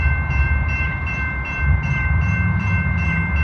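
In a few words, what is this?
crossing bell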